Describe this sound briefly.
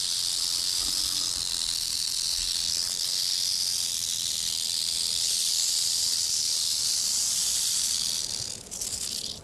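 Rattlesnakes in a den buzzing their rattles as a defensive warning: a steady, high, hiss-like whirr.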